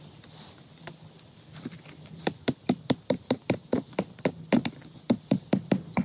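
A hand-held rock hammering a tent stake into the ground: a quick run of about twenty sharp knocks, some five a second, starting about two and a half seconds in.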